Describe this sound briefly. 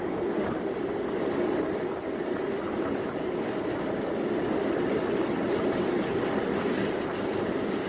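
CBTU Série 900 electric multiple unit running along the line.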